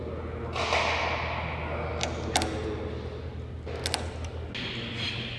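Hands pressing a grey edge trim strip onto the edge of a painted panel: a short rustling swish about half a second in, then a sharp click and, a little later, a quick double click.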